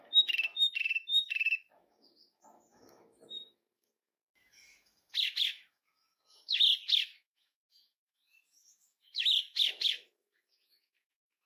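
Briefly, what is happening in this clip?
Asian pied starling (jalak suren) calling loudly.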